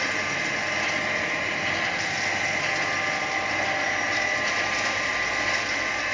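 Electric-motor-driven combined corn sheller and corn flour mill running steadily, a constant machine hum with a high steady whine over it.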